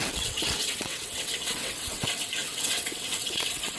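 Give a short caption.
Fish rising and feeding at the surface of a pond: small irregular splashes and slurps on the water, dozens over the stretch.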